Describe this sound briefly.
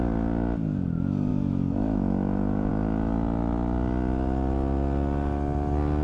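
Yamaha WR250's single-cylinder four-stroke engine being ridden hard.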